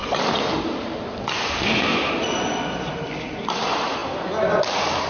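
Badminton rackets striking a shuttlecock in a doubles rally: four sharp hits, about a second or two apart, ringing in a large hall. Voices chatter underneath.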